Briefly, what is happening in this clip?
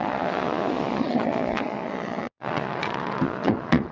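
A passing car's road noise swells and fades. After a cut, a few sharp clicks and knocks from a car's rear door handle being worked by hand.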